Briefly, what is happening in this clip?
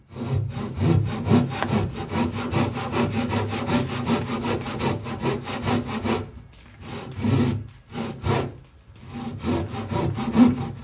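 A thin flush-cut hand saw cutting wood in runs of quick back-and-forth strokes, stopping and starting several times.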